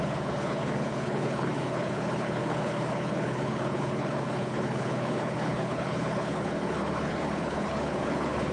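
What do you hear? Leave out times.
The twin Pratt & Whitney R-985 radial engines and propellers of a Beechcraft C-45 Expeditor (Beech 18) droning steadily, heard inside the cabin on the descent to the runway.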